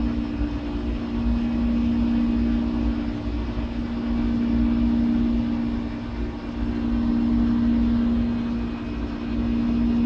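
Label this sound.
machine hum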